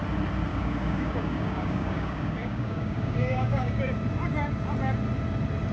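Fire engines running steadily, a continuous low engine drone, with brief indistinct voices about halfway through.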